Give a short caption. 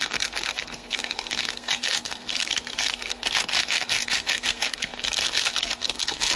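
Foil sachets of instant rice porridge crinkling and rustling as the powder is shaken out into a wok of simmering broth.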